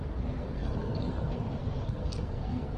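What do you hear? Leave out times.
Bicycle ride on a paved path: a steady low rumble of wind and tyre noise.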